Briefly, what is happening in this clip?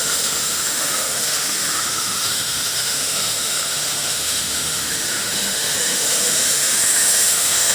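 Egger-Bahn H0e narrow-gauge model locomotive running on 9 mm track: a steady whirring and rattling of its small motor, gearing and wheels.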